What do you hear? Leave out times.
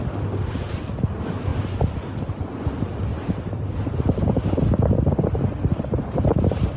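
Outboard-powered boat under way at speed: a steady low engine hum, with water rushing in the wake and wind gusting on the microphone.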